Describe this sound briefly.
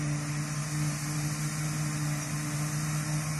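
Self-propelled forage harvester chopping grass silage, with tractors running alongside: a steady engine drone with a hissing rush over it.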